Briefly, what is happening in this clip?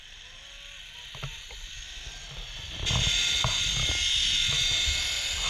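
Zipline trolley pulleys running along a steel cable.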